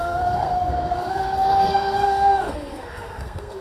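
High, steady whine of a fast electric RC boat's brushless motor (a TP Power 4060 on 4S) running at speed. The pitch climbs a little, then drops away a little under three seconds in and carries on lower and fainter. Low wind rumble on the microphone lies underneath.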